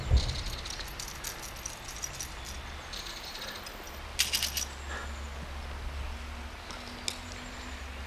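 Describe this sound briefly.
Handling noise from an action camera being moved and set up by hand: knocks and clicks with low rumbling on the microphone, over shallow river water being stirred.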